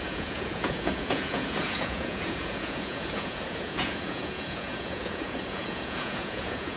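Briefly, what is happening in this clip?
Tank cars of a long CN freight train rolling past close by, a steady rumble with wheels clacking over rail joints.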